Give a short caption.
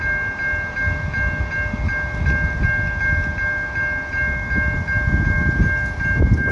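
Railway level-crossing warning bell ringing in quick, even repeated strokes, warning of an approaching train. A low rumble runs underneath.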